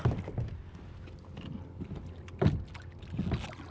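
Kayak paddle strokes in the water: a few irregular splashes and knocks, the loudest about two and a half seconds in, over a steady low rush.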